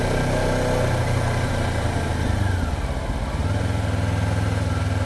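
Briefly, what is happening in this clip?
2024 Kawasaki Ninja 500's parallel-twin engine running steadily at low road speed.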